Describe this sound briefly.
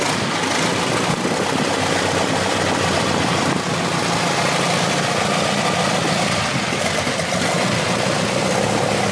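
The 1915 Hispano-Suiza's 18-litre V8 engine running with a heavy, steady note.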